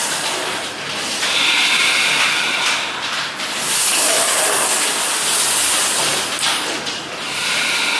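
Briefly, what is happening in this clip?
Two people doing Sitali pranayama breathing: long hissing in-breaths drawn through the curled tongue or the teeth, alternating with out-breaths through the nose, repeating several times.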